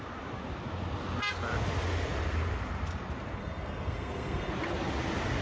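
Congested road traffic: vehicle engines running, with a heavy low engine rumble swelling between about one and three seconds in, and one short horn toot about one and a half seconds in.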